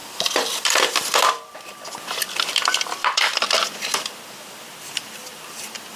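Sharp metal clicks and clatter from parts and tools being handled in an engine bay, in two bursts: one about half a second in and one around two and a half to three and a half seconds in.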